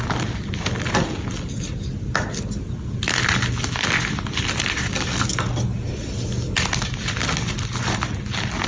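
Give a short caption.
Hands crushing and crumbling blocks of gym chalk in a tray of chalk crumbs and powder: a steady gritty crunching, with sharp snaps several times as lumps break apart.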